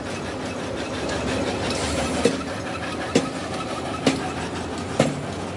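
Aggregate belt conveyor of a concrete batching plant running with a steady mechanical rumble. From about two and a half seconds in, a sharp clack repeats a little under once a second.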